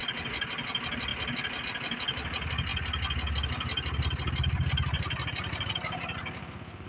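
Tata 2518 truck's diesel engine idling with a steady, even beat. It grows louder and deeper about halfway through, then eases off.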